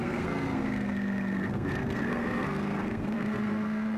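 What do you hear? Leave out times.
Shelby Can-Am race car's V6 engine at racing speed, loud and close.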